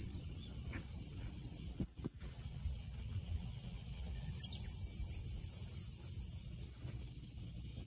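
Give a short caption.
Insects chirring in one steady, high, unbroken drone, over a low outdoor rumble.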